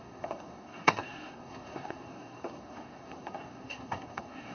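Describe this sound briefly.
Screwdriver starting a mounting screw into the carrier stepping motor of an IBM Wheelwriter 3 typewriter.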